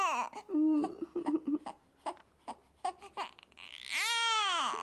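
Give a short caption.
Young baby crying with hunger in long wails that rise and fall in pitch.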